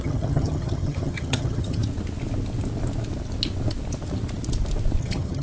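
Wood fire burning in a fireplace: a low steady rumble of flames with scattered sharp crackles and pops, growing a little louder about four and a half seconds in.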